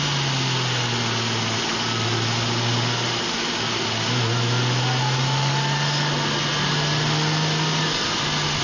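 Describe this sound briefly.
Toyota JZX drift car's inline-six engine, heard from inside the cabin while being driven hard on track, revving up and down with its pitch climbing and falling many times.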